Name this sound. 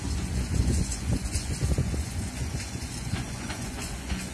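excavator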